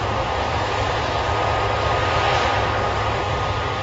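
Steady distant drone of a combine harvester running in a cornfield: an even, low engine rumble with a faint steady whine over it.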